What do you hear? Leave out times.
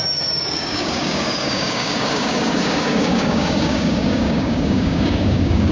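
Twin Williams FJ44 turbofan engines of a Cessna Citation CJ3 business jet at takeoff power, growing louder as the jet climbs toward and past. A high whine rises slightly.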